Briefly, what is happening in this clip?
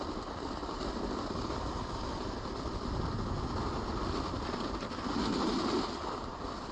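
Cooper Super Sprint dog sled's runners sliding over snow behind a three-husky team, a steady rushing noise with louder swells now and then, mixed with wind noise on the microphone.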